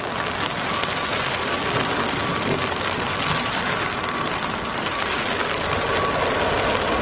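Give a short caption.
Jet engines of an Airbus A320-family airliner running at high power on a rain-soaked runway: a broad rushing noise mixed with the hiss of rain and spray.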